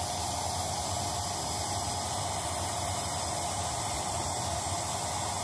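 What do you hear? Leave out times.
Electric balloon pump running loud and steady, blowing air through its nozzle into the valve of an inflatable ball pit's ring.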